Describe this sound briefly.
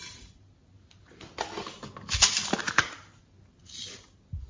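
Small plastic containers being handled: lids clicking and knocking as they open, and glitter and sequins rattling and pouring out of them onto slime, in irregular bursts with short pauses between.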